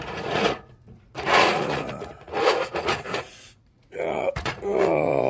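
A person voicing a wrestler's pain in bursts of grunts and groans, ending in a drawn-out groan that slides in pitch. A single sharp knock comes just before that last groan, about four and a half seconds in.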